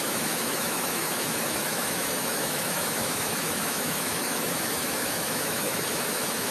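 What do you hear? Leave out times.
Steady rushing roar of falling water, heavy rain and waterfall together.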